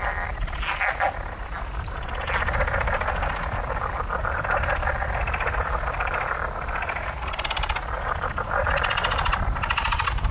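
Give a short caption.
Swamp ambience.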